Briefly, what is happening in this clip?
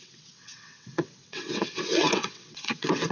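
Knocks and short scrapes as a daikon radish is handled and peeled with a knife on a wooden board.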